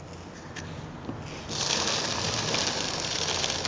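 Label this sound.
bottle bomb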